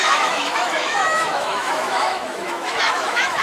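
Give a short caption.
Many spectators' voices chattering and calling out at once around an outdoor volleyball court.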